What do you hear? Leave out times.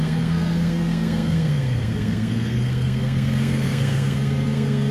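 BMW M1000RR's inline-four engine idling.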